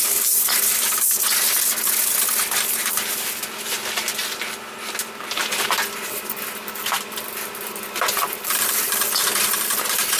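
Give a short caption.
Cloth and paper towel rubbing and wiping over the metal surfaces of a tilting T-slot milling table, a hissing rustle that swells and fades with each stroke, with a few sharp clicks of light knocks on the metal. A faint steady hum runs underneath.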